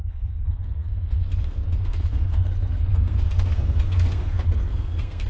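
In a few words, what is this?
rumble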